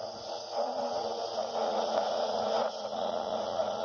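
Electric citrus juicer's motor running, its reamer cone spinning under a halved orange pressed down by hand. A steady hum, louder and rougher through the middle as the orange is squeezed.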